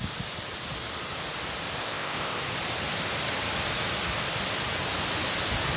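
Storm wind blowing steadily, an even rushing hiss.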